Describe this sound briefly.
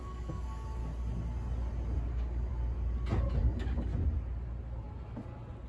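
Interior of an ex-Tokyo Metro 6000 series electric train car running: a steady low rumble that grows gradually louder.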